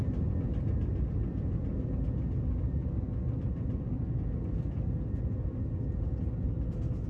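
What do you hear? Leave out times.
Jet airliner engines heard from inside the cabin, spooling up.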